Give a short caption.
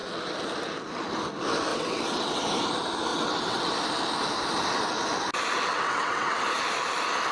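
Handheld gas blowtorch running with a steady rushing hiss as it heats steel ball bearings to cherry red to soften them.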